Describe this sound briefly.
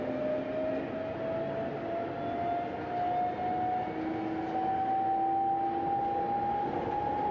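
Tokyo Metro 16000 series train running, its permanent-magnet synchronous traction motors and inverter whining and rising steadily in pitch as the train accelerates, over continuous wheel-on-rail rumble.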